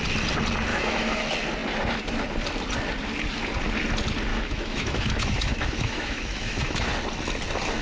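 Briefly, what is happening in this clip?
Mountain bike rolling over a dirt forest singletrack: steady tyre and ride noise with wind rushing over the microphone, and frequent short knocks and rattles as the bike runs over roots and bumps.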